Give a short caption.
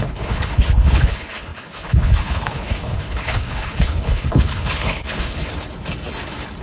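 Knife slicing through whole eggplants onto a wooden cutting board.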